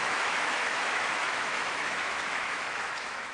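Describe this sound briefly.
Theatre audience applauding a ballet solo.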